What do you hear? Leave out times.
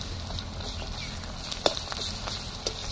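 Sliced onions frying in oil in an aluminium kadai over an open wood fire: a soft sizzle with scattered crackles.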